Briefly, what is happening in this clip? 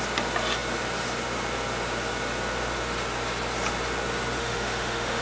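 Steady hum of a fan or ventilation unit running.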